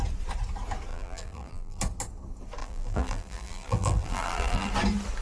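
Gloved hands working the wiring of an air handler's control board, fitting a new spade terminal onto a wire. The sound is scattered small clicks and rustles, with two sharp clicks a little under halfway through and a few dull knocks after.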